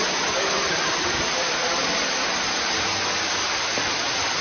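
Steady rushing of water from Ruby Falls, the underground waterfall inside the cave, falling into its pool with an even, unbroken roar.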